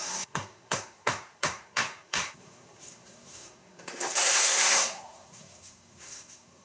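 Six sharp knocks in quick succession, about three a second, each dying away quickly. About two seconds later comes a loud rushing hiss lasting about a second.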